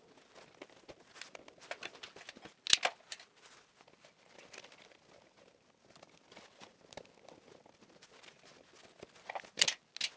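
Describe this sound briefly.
Insulated wires being handled and routed inside an electrical distribution board: rustling of wire insulation with scattered sharp clicks and ticks, a few of them louder.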